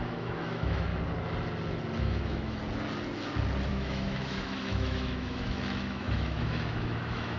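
Avro Lancaster's four Rolls-Royce Merlin piston engines, with the accompanying Spitfire's, droning steadily as the pair fly past overhead. The deep engine note throbs, swelling and fading about once a second.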